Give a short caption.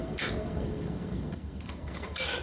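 Scattered light metallic clicks and taps, about ten at irregular intervals, from brake pipe fittings and hand tools being handled while steel brake hard lines are fitted.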